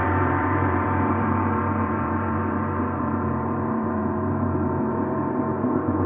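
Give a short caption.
Large suspended bronze gongs played with mallets, ringing together in a sustained wash of many overtones.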